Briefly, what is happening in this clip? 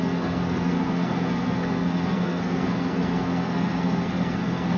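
Steady low hum under a constant hiss, unchanging in level: room or recording background noise.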